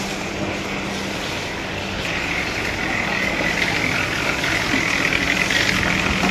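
A steady engine drone with a low, even hum, joined about two and a half seconds in by a higher hiss that grows slightly louder.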